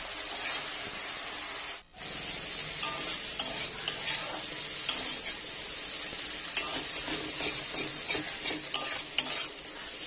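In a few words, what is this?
frying food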